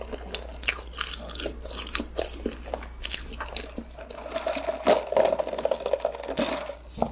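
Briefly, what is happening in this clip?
Close-up mouth sounds of chewing and biting chocolate cake with whipped cream, with many small wet clicks and smacks.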